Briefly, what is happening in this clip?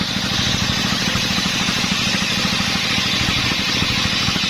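Engine-driven circular saw of a mobile sawmill ripping coconut-palm wood, the engine running steadily under load.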